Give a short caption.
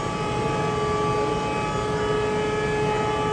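Steady electric hum with several held tones from an aerial work lift's motor as the platform moves.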